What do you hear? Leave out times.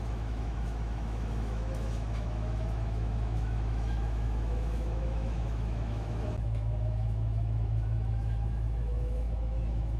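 Hankyu electric train running, with a steady deep rumble and a motor whine that rises in pitch again and again as the train gathers speed.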